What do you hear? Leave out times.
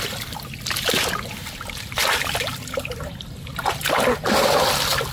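Water splashing and trickling as a cast net is hauled through shallow muddy water and lifted out with fish in it, water streaming off the mesh.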